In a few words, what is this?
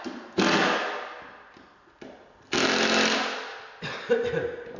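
cordless drill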